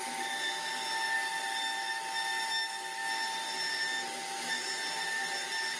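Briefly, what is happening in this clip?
CNC router spindle running while carving a relief into a wood panel: a steady whine.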